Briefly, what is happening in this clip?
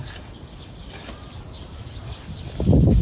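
A hand scoop scraping up and tossing loose chicken-coop litter of sawdust-like bedding mixed with droppings.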